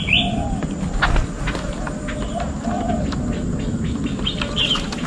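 Doves cooing in soft, low, repeated phrases, with two quick high bird chirps just after the start and another about four and a half seconds in, and a few sharp ticks about a second in.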